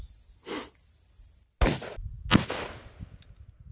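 .308 rifle fired: two sharp cracks about three-quarters of a second apart, the second the loudest and trailing off in a long echo.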